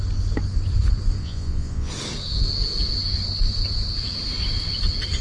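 Insects chirring in one steady high note, over a low rumble on the microphone, with a brief rustle about one and a half seconds in.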